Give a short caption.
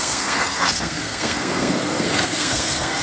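Hard jet of water from a hose spray nozzle hissing steadily as it blasts a car's tyre, wheel and wheel arch, with water splashing off.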